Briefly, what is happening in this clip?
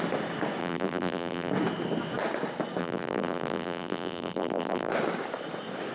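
Fireworks and firecrackers going off in many places at a distance.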